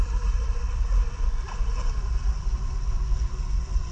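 Twin brushless motors of a Pro Boat Miss Geico 36-inch RC catamaran whining faintly from far out on the water as it runs, over a loud steady low rumble.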